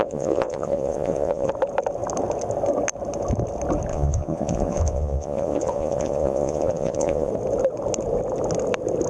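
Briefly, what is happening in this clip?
Muffled underwater sound picked up by a camera submerged on a coral reef: a steady rushing hum with frequent faint clicks.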